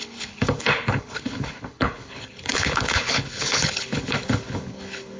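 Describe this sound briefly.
A deck of Moonology Oracle cards being shuffled by hand: several short bursts of crisp card rustling and slapping with brief pauses between them.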